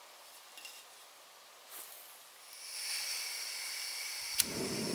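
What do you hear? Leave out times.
Primus gas canister stove being lit: gas hisses from the burner.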